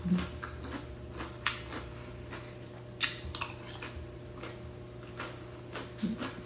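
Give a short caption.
Close-up chewing and mouth sounds of a person eating soft sticky rice, with scattered small clicks and a few brief hissy bursts.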